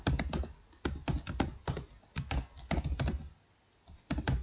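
Typing on a computer keyboard: a quick run of key clicks, broken by a short pause about three and a half seconds in before the typing resumes.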